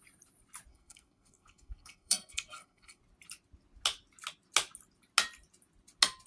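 Close-up chewing and wet mouth sounds of someone eating a spoonful of chicken noodle and rice soup, broken by a handful of sharp clicks that are loudest and most frequent in the second half.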